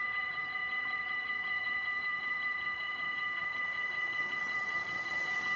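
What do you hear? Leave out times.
Dutch automatic level-crossing bells ringing together, a steady high ring with a fast even pulse: the warning that a train is approaching while the half-barriers come down.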